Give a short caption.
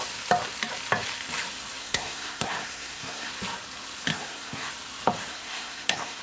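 Wooden spatula stirring and tossing taro cakes with pork and vegetables in a nonstick wok, giving irregular knocks and scrapes against the pan over a steady frying sizzle.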